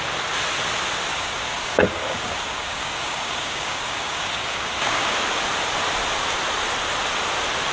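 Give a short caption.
Steady, even hiss of outdoor ambience.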